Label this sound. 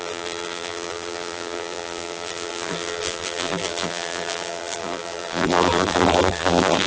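footsteps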